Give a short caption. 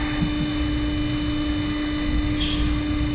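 Steady machine hum from the running fastener insertion press and its auto-feed unit, with a few sharp clicks and knocks from air hoses being pushed into their fittings.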